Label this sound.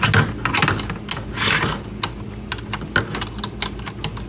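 plastic parts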